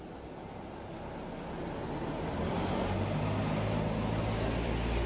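A car coming past close by, its engine hum and tyre noise swelling as it approaches and staying loud through the second half.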